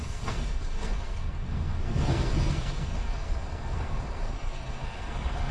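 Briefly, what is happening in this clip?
Steady low rumble of a Scania multi-axle coach's engine and road noise heard from inside the cab.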